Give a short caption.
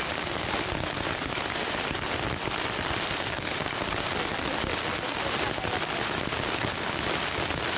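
Steady rain falling.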